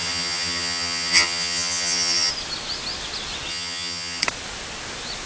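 Two sharp computer mouse clicks about three seconds apart, over a steady low hiss. Faint high chirping runs in the background between them.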